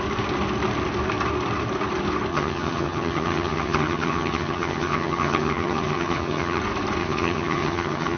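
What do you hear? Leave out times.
Electric kitchen mixer running steadily with a constant motor hum as it works pizza dough.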